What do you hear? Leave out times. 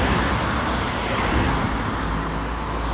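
Cars passing on a wet road.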